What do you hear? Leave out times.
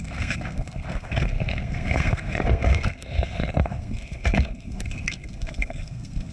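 Underwater sound picked up by a camera in its waterproof housing. A muffled low rumble of water moving past is dotted with frequent sharp clicks and knocks.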